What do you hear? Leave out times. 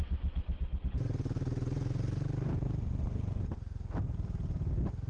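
Motorcycle engines running and changing pitch, with road and wind noise, cutting abruptly between several riders' clips.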